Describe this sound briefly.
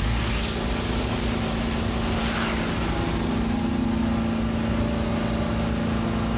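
Hot-water carpet extraction wand sucking air and water as it is worked across carpet, over the steady hum and hiss of the extraction machine's vacuum.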